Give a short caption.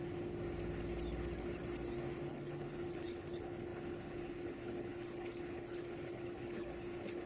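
Northern cardinal nestlings begging for food.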